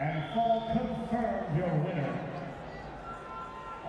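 A man's voice speaking or calling out, the words not made out, over the steady background noise of an arena.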